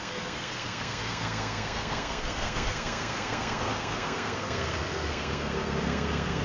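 City traffic on a rain-wet street: cars passing with a steady hiss of tyres on wet road.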